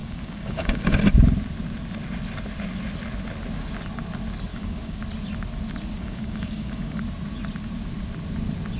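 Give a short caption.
Blue tit nestlings begging.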